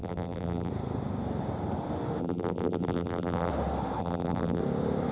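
Motorcycle engine running steadily while riding in traffic, with road and wind noise over the microphone.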